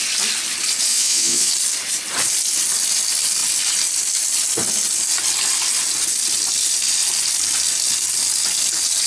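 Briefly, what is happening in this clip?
Warm tap water running steadily into a stainless steel sink and splashing over a soaked wool bundle as hands squeeze it, with a few faint clicks.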